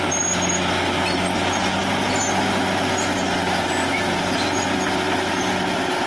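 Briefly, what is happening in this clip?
Caterpillar D6R XL crawler bulldozer's diesel engine running steadily as the machine pushes dirt.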